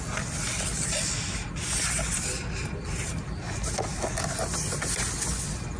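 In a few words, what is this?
background noise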